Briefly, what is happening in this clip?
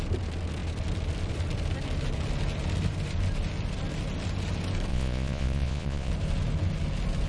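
Steady low drone of a car's engine and tyres on a wet road, heard from inside the cabin while driving.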